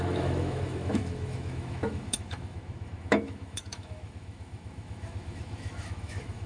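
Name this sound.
spanner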